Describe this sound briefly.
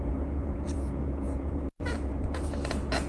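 Scattered light clicks and taps in irregular clusters over a steady low electrical hum.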